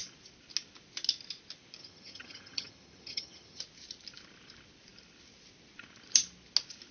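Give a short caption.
Snap ring pliers and a selective-fit snap ring clicking against a Borg-Warner T-10 transmission mainshaft as the ring is worked into its groove above the third-speed gear: irregular sharp metal clicks, a few louder ones.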